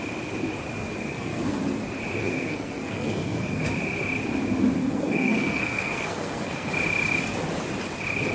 Night Ambient Loop
countryside, ambiance, loop, village, night, ambience, ambient, nature